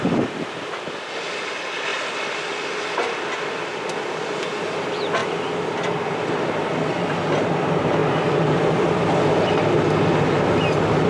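Large container ship under way close by: a steady mechanical rumble with a low hum that slowly grows louder, broken by a few short knocks.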